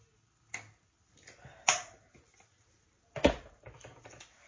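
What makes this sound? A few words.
plastic bottle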